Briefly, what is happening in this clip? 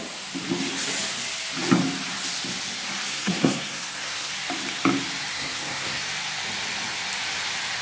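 Chicken pieces in spice masala sizzling as they sauté in a clay pot (mann chatti), a steady hiss.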